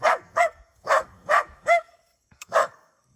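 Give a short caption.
Small black dog barking at a cow to drive it off: a quick run of about ten sharp barks.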